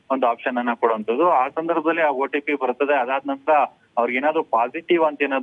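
Speech only: a news reporter talking almost without pause, the voice cut off above the middle treble like a phone line.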